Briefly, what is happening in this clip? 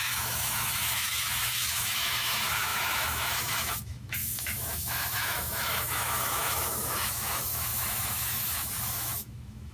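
Iwata airbrush hissing in spurts as it sprays dark brown acrylic onto a model horse.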